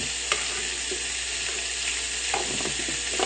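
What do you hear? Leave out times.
Split dried fish (daing) sizzling on a hot electric grill plate: a steady frying hiss with occasional sharp pops and crackles.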